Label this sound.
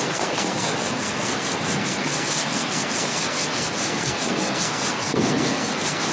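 broom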